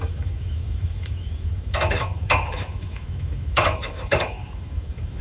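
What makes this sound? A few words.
grill tongs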